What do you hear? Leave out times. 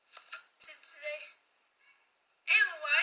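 A voice speaking in two short stretches, thin and without bass as if played through a small device speaker, with a few faint clicks in between.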